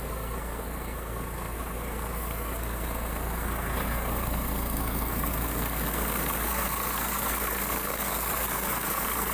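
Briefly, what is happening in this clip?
1987 Ford F800's 7.8-litre inline-six diesel idling steadily.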